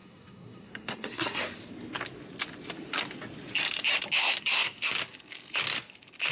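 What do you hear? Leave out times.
Hand ratchet worked in repeated strokes.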